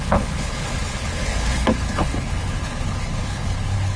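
2012 Chevrolet Traverse rear door being opened: a sharp click about a third of a second in, then two lighter clicks around two seconds, over a low steady rumble.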